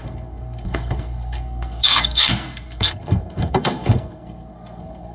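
Hands working inside a gas furnace cabinet, over a faint steady hum. A loud rustling clatter comes about two seconds in, followed by a quick run of sharp clicks and knocks from wiring, the control board and sheet-metal parts being handled.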